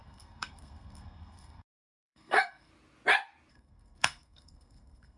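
Italian greyhound gnawing a deer-antler chew, its teeth clicking and scraping on the antler. About two and a half seconds in come two short, loud vocal sounds from the dog, then one sharp click of teeth on antler.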